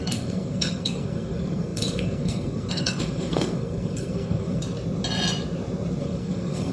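Chopsticks and a ceramic soup spoon tapping and clinking against porcelain bowls, a few light clicks scattered over several seconds, over a faint steady low hum.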